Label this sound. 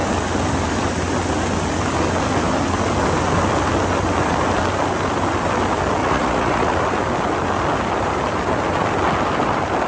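motorboat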